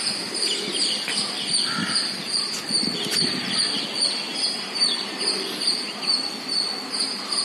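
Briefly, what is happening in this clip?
A large flock of birds calling overhead, many overlapping chirps and calls.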